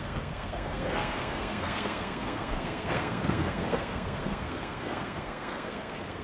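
Sea waves washing in a fishing harbour, with wind rumbling on the microphone.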